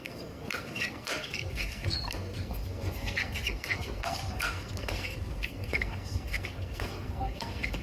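Pickleball paddles striking a plastic pickleball back and forth in a rally, a sharp pop at irregular intervals, about one a second or more. A low steady rumble sits underneath from about one and a half seconds in.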